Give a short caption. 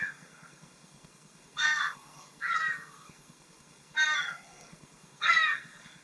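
A bird calling outdoors.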